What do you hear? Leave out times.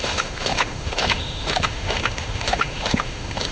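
Akita dog wading in water, making small irregular splashes and sloshes.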